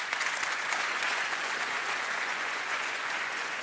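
Large theatre audience applauding: dense, steady clapping of many hands.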